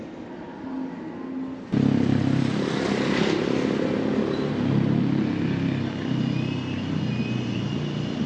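A quiet room tone for about two seconds, then a sudden cut to loud, steady city traffic: a rumble of engines going by.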